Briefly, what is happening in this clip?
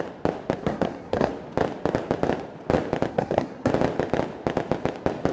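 Fireworks display.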